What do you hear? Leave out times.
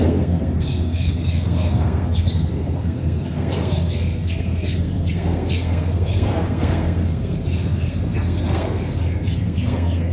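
Small birds chirping: many short, high calls scattered throughout, over a steady low background hum.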